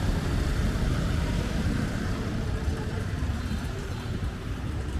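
City road traffic: vehicle engines running as they pass, a steady low rumble.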